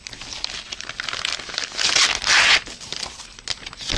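Clear plastic kit packaging crinkling and rustling as a paper pattern sheet is slid out of it, loudest in a burst about two seconds in.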